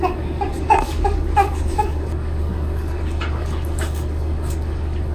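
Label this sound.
baby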